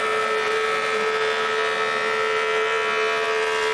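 Powermatic Model 100 thickness planer running and cutting a board: a steady, loud whine with cutter hiss.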